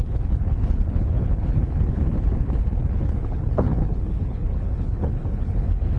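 Rushing airflow buffeting the microphone of a paraglider in flight: a steady, loud, low wind rumble.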